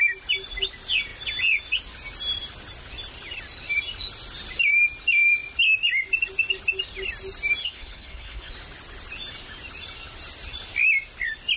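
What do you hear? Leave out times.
Several forest birds chirping and trilling in overlapping high calls throughout.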